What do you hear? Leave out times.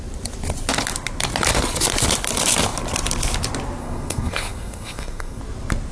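A bento box being unwrapped: its clear plastic film wrap crinkling and tearing in several bouts as it is pulled off.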